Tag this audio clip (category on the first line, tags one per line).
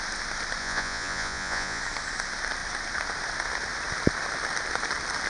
Soundscapes > Nature
nature
field-recording
soundscape
natural-soundscape
alice-holt-forest
modified-soundscape
artistic-intervention
Dendrophone
weather-data
raspberry-pi
data-to-sound
sound-installation
phenological-recording